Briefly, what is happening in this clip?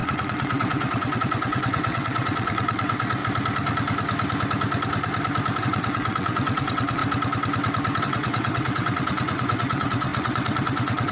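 A small outrigger fishing boat's motor running steadily at one constant pitch.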